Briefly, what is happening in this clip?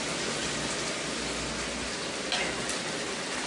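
Metal spatula scraping and clicking against a steel kadai of frying vegetables.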